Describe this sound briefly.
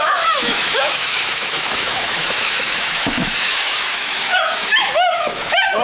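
Livestock guardian dog puppy whining and yipping.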